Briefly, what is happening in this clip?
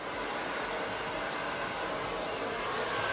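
Handheld hair dryer blowing steadily while hair is blow-dried straight over a round brush.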